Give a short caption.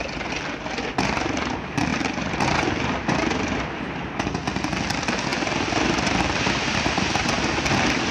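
Fireworks display.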